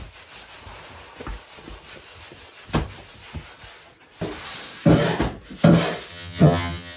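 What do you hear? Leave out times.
A small metal tool scraping and pressing into bread dough on a cloth-covered wooden table.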